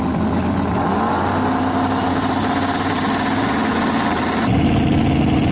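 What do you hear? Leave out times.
Drag race cars' engines running loudly at the starting line, revving up and down.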